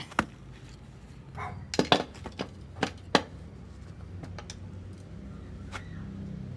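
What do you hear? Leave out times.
Irregular sharp clicks and knocks of metal parts and hand tools being handled, over a low steady hum. There are about fifteen of them, several in quick clusters.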